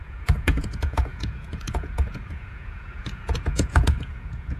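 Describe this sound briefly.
Typing on a computer keyboard: quick runs of keystrokes in short bursts, with brief pauses between them.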